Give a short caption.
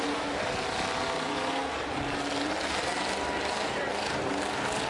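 Demolition derby pickup trucks' engines running loud and revving, their pitch rising and falling unevenly.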